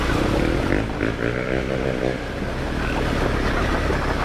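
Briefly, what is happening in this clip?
Honda CRF250L dual-sport motorcycle's single-cylinder engine running while riding, heard from the rider's own bike.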